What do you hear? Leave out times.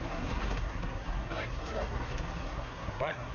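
Steady engine and road rumble heard from inside a moving truck's cabin in city traffic.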